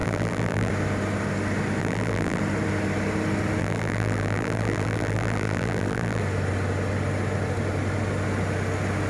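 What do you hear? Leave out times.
Hino heavy truck's diesel engine running with a steady low drone.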